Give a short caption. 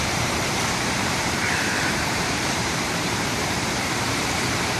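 Steady rushing noise of a creek in flash flood, fast brown floodwater running high, blended with road traffic.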